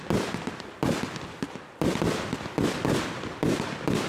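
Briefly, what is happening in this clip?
Fireworks going off.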